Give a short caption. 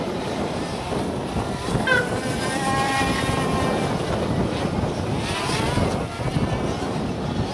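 Small two-stroke petrol engines of large-scale radio-controlled buggies racing, buzzing and revving up and down as the cars brake and accelerate through the corners.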